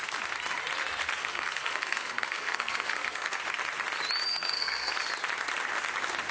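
Audience applauding steadily after a live stage performance, with one high whistle lasting about a second, a little after halfway.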